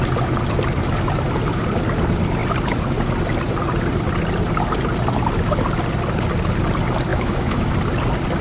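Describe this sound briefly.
A bass boat's motor running steadily at low speed, with water washing along the hull.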